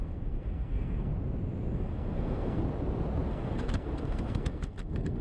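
Wind rushing over the camera microphone during a parachute descent, a steady low buffeting. In the second half come a run of short sharp flaps and rustles as the canopy fabric is handled.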